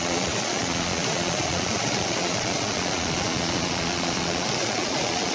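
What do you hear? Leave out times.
Thi Lo Su waterfall's tiers pouring into a plunge pool: a loud, steady rush of falling water.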